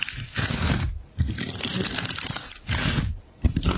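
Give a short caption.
Fingers pressing and kneading rainbow slime with a hardened, shattered crust, the shards crunching and crackling with sticky tearing underneath.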